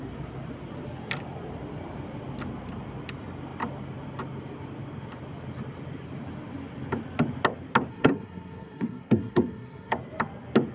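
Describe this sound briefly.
Sharp taps and knocks from hand work at a concrete roof ledge.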